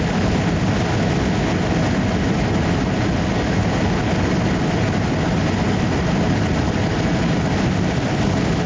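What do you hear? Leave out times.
Steady, unbroken drone of the survey aircraft's engine heard from on board, a low rumble with a constant hum and a faint high whine above it.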